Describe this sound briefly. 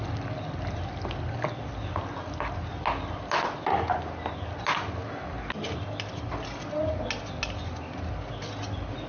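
Wire balloon whisk stirring milk into flour in a glass bowl to make batter.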